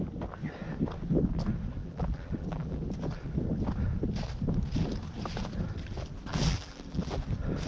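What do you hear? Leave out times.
Hiker's footsteps on a dirt trail covered in dry leaves, crunching at a steady walking pace, with low wind rumble on the microphone underneath.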